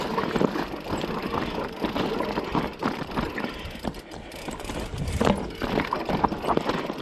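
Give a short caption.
Mountain bike riding down a rocky trail of loose stones: tyres crunching over the rocks, with many short knocks and rattles from the bike throughout.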